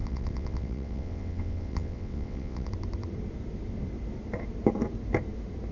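A graphics card being handled on a workbench. It is knocked and set down about four and a half seconds in, as it is turned over, with small clicks around the knocks. Two brief runs of rapid light ticking come earlier, all over a steady low hum.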